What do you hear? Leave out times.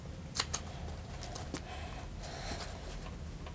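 Scissors snipping through sheet foam: a handful of sharp, short snips at irregular intervals, some in quick pairs.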